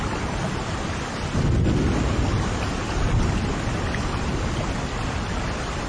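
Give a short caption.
Steady rain with rolling thunder.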